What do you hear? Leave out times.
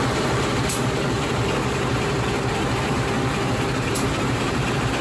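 KAI diesel-electric locomotive's engine running loud and steady at close range as the locomotive moves slowly past.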